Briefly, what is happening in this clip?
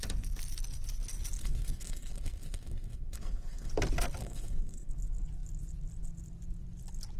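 Metal clicking and rattling of fishing pliers and a topwater lure's hooks as a small striped bass is unhooked.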